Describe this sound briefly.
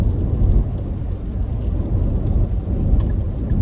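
Steady low road and engine rumble heard from inside the cabin of a moving car.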